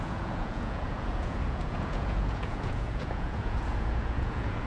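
Road traffic going by on a city street, a steady rumble.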